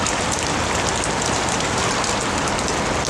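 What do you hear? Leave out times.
Steady rain falling, with many small sharp raindrop hits close by over an even hiss.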